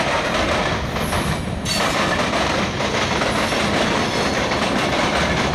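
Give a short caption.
Loaded freight cars (tank cars and covered hoppers) of a passing CSX freight train rolling by close at hand. Their steel wheels clatter in loud, rapid, repeated knocks over the rail joints and the track crossing, with short lulls between cars.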